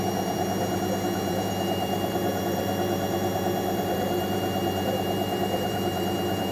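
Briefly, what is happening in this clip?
Whirlpool FL 5065 front-loading washing machine in its 600 rpm spin.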